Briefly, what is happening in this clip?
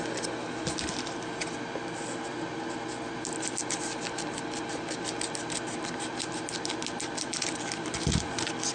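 Foil trading-card booster pack crinkling and crackling in the hands as it is worked open, a stubborn wrapper that won't tear cleanly. The crackles come in bunches.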